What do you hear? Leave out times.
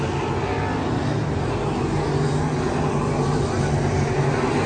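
Race car engines running steadily at speed.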